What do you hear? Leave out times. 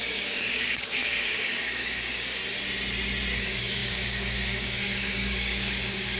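Water hissing steadily as it sprays from a leaking copper ice-maker supply line into plastic buckets, with a low steady hum underneath.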